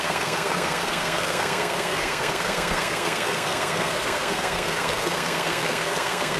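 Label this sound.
stream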